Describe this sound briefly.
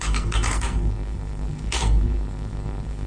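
Computer keyboard typing.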